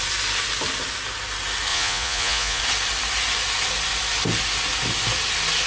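Raw ground beef sizzling steadily in hot oil with sautéed onion and garlic in a pan. A wooden spoon pushes it around, making a few short taps.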